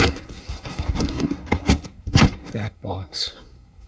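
Cardboard boxes being handled and shifted by hand: a few knocks and scrapes of cardboard, the loudest just after the start and about halfway through, then quieter near the end.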